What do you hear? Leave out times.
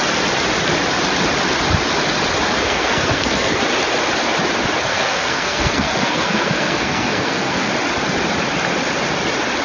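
Fast, muddy floodwater rushing and churning down a desert river wash in a monsoon flash flood, a steady rush of turbulent water.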